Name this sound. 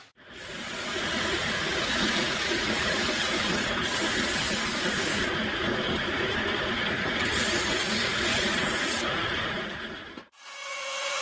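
router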